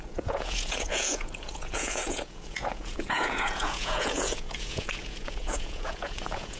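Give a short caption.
Close-miked eating: about seven long, loud slurps of spicy noodles, with wet chewing and mouth clicks between them.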